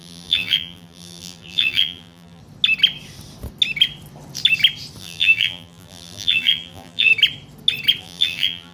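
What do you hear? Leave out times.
Caged prinia (prenjak trotol) calling steadily.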